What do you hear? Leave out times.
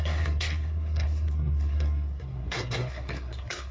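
Scattered metal clicks and clinks from a Dietz Royal tin tubular lantern being handled.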